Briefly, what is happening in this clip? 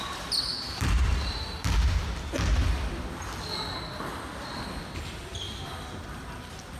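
Basketball bounced on a wooden gym floor in a reverberant hall.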